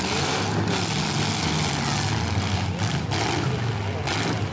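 Demolition derby car engines running and revving hard, with a loud rasping exhaust that eases off briefly about three times.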